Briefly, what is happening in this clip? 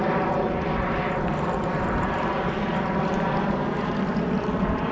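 A steady engine drone: several even, unchanging tones over a rough low rumble.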